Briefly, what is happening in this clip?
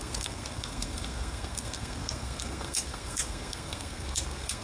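Kittens eating cat food from a plastic tray: many small, irregular crunches and clicks of chewing over a near-silent room.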